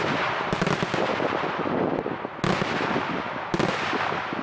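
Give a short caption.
Senatore Fireworks daytime display.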